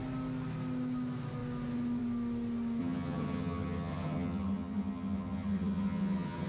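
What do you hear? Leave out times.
2022 Suzuki Hayabusa's 1340 cc inline-four running through a small aftermarket eBay exhaust, its pitch falling slowly and steadily.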